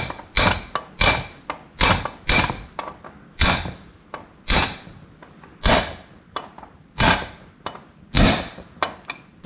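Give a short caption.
Hammer striking a brass drift to drive a pin into an NP435 transmission's shift cover assembly: more than twenty sharp, ringing metal taps.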